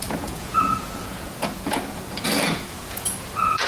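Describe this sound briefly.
Side-cutting pliers cutting and handling solid copper building wire: a scattered series of sharp clicks and snips with short rustles in between.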